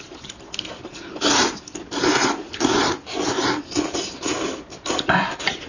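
Noodles being slurped loudly by two people: a run of long, wet, hissing slurps, one after another, starting about a second in.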